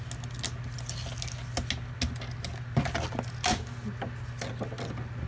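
Fiskars sliding paper trimmer worked by hand: its cutting carriage slides along the rail through a laminated sheet with scattered light plastic clicks and ticks. One sharper, louder click comes about three and a half seconds in as the sheet is lifted off the trimmer.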